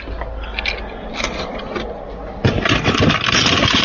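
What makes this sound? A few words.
plastic toys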